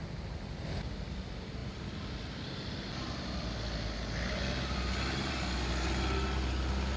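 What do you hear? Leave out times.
Car engine running as a Toyota Innova MPV drives slowly up a steep, rutted dirt track. The sound is steady throughout.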